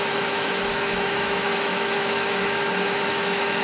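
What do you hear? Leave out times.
Electric stand mixer running steadily, a constant motor hum with a steady tone, as it creams butter and sugar in its steel bowl.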